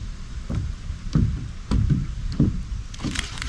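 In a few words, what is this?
kayak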